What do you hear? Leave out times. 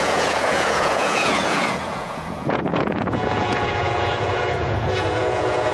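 Amtrak passenger train led by a GE Genesis P42DC locomotive passing at high speed: a short horn blast.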